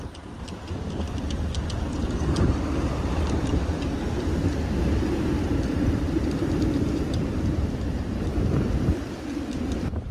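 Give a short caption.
Wind buffeting the microphone on a ferry's open deck at sea: a loud, uneven rush and low rumble with scattered crackles, over the sound of the ship's wake.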